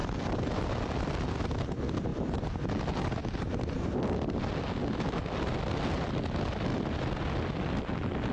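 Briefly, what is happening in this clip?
Honda CRF450RL's single-cylinder four-stroke engine running at speed, its pitch rising and falling with the throttle, under heavy wind buffeting on the microphone.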